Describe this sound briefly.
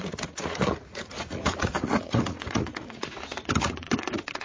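Plastic toy packaging being handled and tugged at: irregular crinkling, rustling and clicks as a figure is worked against its fastenings.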